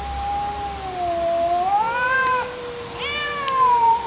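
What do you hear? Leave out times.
Two domestic cats yowling at each other in a face-off: a string of long, wavering howls, most sliding slowly down in pitch. These are the threat calls of a stand-off before a fight.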